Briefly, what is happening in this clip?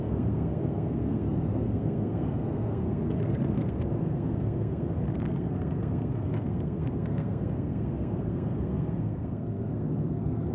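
Steady low rumble of a Boeing 787-9 airliner, engine and airflow noise heard from inside the cabin, holding level and pitch throughout.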